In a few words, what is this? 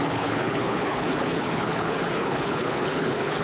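race car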